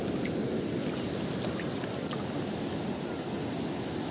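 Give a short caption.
Steady rushing of a fast-flowing river close by, with a few faint clicks.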